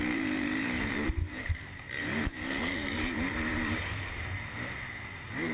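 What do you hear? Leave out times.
Honda CRF450R's single-cylinder four-stroke engine revving hard and easing off again and again while ridden flat out over a motocross track, heard onboard. The throttle is shut off briefly several times, around the jumps and corners.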